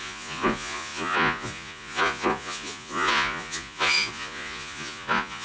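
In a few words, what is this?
mixing bowl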